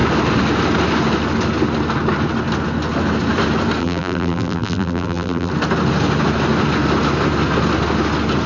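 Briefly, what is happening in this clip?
Laimet HP 25 tractor-driven wood chipper running steadily.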